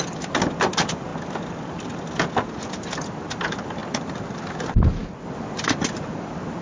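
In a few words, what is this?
metal squeal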